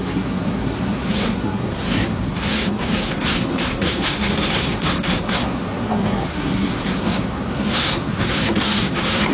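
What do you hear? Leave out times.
Small paintbrush scrubbing and dabbing paint onto a hard countertop.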